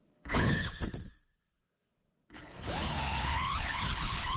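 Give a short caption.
Brushless motors of a 6S GEPRC Cinelog35 cinewhoop whining in throttle bursts.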